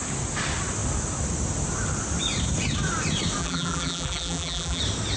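A bird calling a quick run of short falling notes, about four a second, starting a little after halfway through, over a steady high-pitched insect drone.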